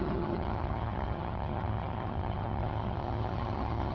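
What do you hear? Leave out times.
Detroit Diesel Series 60 14.0 L inline-six turbodiesel running.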